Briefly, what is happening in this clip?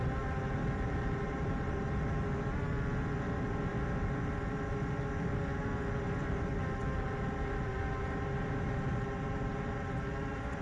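Aosenma CG035 GPS quadcopter's four motors and propellers whining steadily, close up as picked up by its onboard camera.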